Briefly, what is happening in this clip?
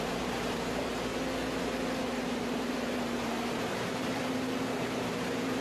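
Walking excavator's diesel engine running steadily with a humming tone, over a constant rushing hiss of water.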